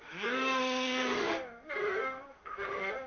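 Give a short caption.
Repeated loud animal calls, each a short cry that rises and falls in pitch.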